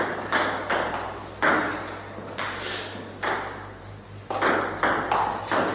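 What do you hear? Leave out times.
Table tennis rallies.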